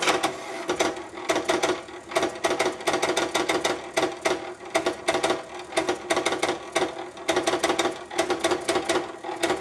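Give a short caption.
HP 7475A pen plotter drawing: its motors whir and click in rapid, uneven short bursts as they drive the pen carriage and paper back and forth.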